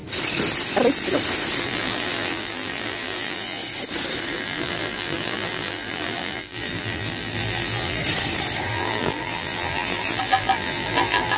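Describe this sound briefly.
Motor-driven grinder wheel spinning against a motorcycle's painted steel side cover, a steady rasping grind as it strips the paint to bare metal.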